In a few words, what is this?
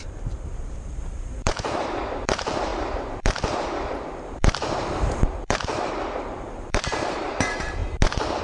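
pistol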